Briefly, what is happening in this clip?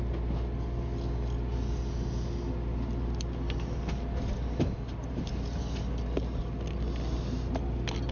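Steady low drone of the fishing boat's engines running, heard on deck, with a few short knocks and clicks over it.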